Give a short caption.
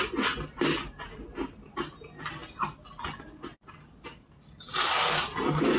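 Fluffy freezer frost bitten and chewed close to a clip-on microphone.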